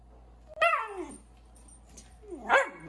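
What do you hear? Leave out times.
A young dog barking in four short calls, each sliding down in pitch.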